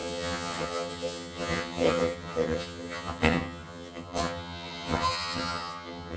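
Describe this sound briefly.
Goats bleating now and then, with a couple of sharp clicks as ceramic tiles are handled.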